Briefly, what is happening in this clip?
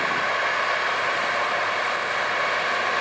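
AGCO White 6215 tractor's Cummins 8.3-litre six-cylinder diesel running steadily under load, pulling a John Deere 714 mulch-tiller through corn stalks.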